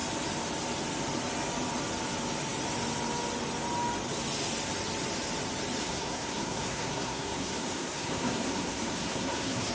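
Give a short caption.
Wide-belt veneer sanding machine running: a steady, loud whirring hiss with a constant hum underneath.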